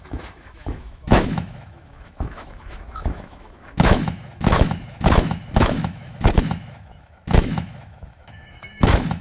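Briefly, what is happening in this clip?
Shotgun fired in rapid strings during a practical shotgun stage: dozens of sharp shots, many in quick pairs and runs.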